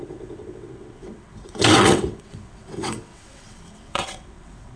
Pots 5-shoved dry
Set of 5 crockery planter pots shoved along cement. Dry recording. Foley uses.
dry, garden, crockery, foley, pots, crash